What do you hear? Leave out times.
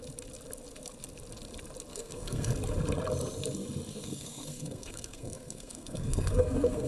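Scuba diver's breathing through a regulator, heard underwater.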